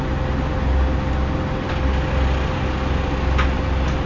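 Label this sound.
background hum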